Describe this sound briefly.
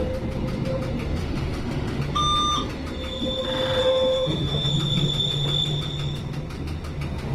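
Rhaetian Railway metre-gauge electric train heard from the cab while running: a steady rumble and clatter of wheels on rail.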